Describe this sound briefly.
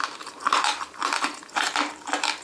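A person chewing mouthfuls of stir-fried kimchi and sliced pork belly: a steady, irregular run of short crunchy clicks and mouth noises.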